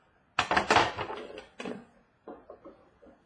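A trading-card box being opened by hand on a table: its lid is pulled off and the box handled. This gives a burst of scraping and knocking about half a second in, then softer rustling.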